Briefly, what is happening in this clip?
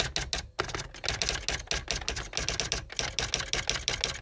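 Typewriter being typed on.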